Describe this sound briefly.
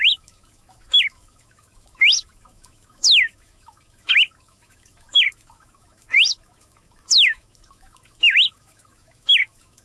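Red-cowled cardinal (galo-de-campina) singing.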